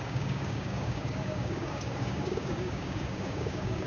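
Steady rain falling into a puddle and on a wet rooftop, with a rock pigeon cooing a couple of times around the middle.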